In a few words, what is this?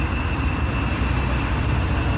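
ambient noise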